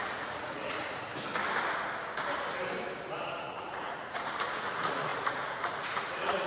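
Table tennis balls clicking off paddles and tables in several overlapping rallies, with voices talking in the background.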